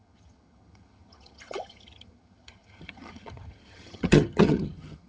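Water splashing and dripping as a small fish is lifted out of the river into an inflatable boat, with a few sharp knocks about four seconds in.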